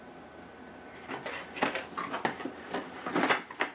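Cardboard packaging insert being pulled up and out of a cardboard box: a quick run of scraping, rustling knocks, starting after about a second of quiet.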